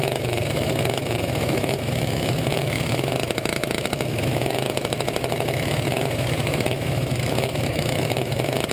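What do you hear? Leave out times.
Champ kart engine running steadily, heard from a camera mounted on the kart.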